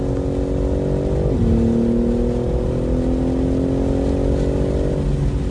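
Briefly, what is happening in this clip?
BMW M3 Competition's twin-turbo inline-six at speed on a race track. The engine note climbs and falls in pitch, with several abrupt jumps as it shifts gears.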